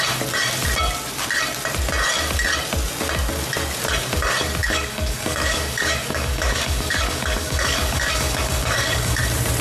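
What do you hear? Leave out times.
Sliced garlic and ginger sizzling in hot oil in a stainless steel wok, over a steady low hum.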